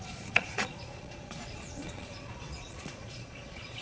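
Kitchen knife cutting tomato on a wooden chopping block, the blade knocking sharply on the wood twice in quick succession about half a second in. Faint bird chirps in the background.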